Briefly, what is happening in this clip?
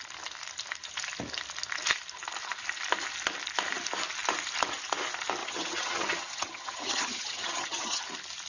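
Eggs frying in oil in an aluminium pan, sizzling, as they are scrambled with a metal spoon that scrapes and clicks rapidly against the pan.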